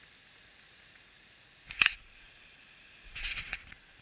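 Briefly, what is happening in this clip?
Handling noise on an action camera as it is moved.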